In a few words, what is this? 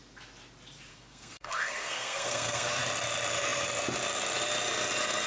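hand mixer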